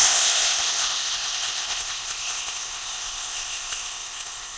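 Two toy RC cars' electric motors and gearboxes whirring with a hiss as they launch in a drag race, loudest at the start and fading over the first second or two as the cars pull away.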